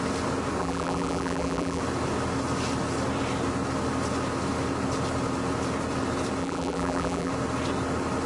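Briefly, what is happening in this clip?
An engine running steadily with a constant drone, with faint scattered clicks over it.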